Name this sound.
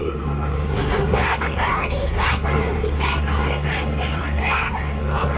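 bus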